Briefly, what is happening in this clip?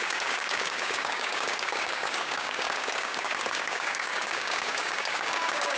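Concert audience applauding after the final chord of an orchestral and choral work: dense, steady clapping, with a few short voices calling out over it.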